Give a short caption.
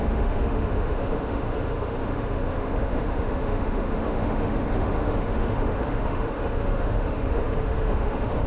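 BMW G310GS's single-cylinder engine running steadily as the motorcycle rides a rough gravel track, with a heavy rushing noise underneath.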